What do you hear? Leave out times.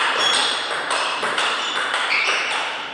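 Table tennis ball in a rally.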